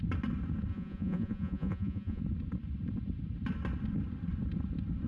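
Distant aerial firework shells bursting: a quick pair of sharp bangs under half a second in and another pair about three and a half seconds in, over a steady low rumble.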